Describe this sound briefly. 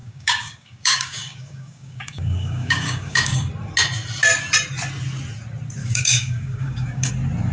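Metal spoons clinking and scraping against a glass serving dish and glass plates as aash is dished out: a dozen or so short, irregular clinks.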